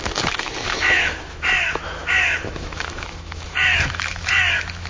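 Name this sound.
crow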